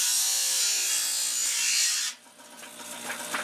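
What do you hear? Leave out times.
Bench grinder humming as the edges of a titanium windscreen are pressed against its deburring wheel, giving a loud hissing grind each time the metal meets the wheel: about five passes of varying length.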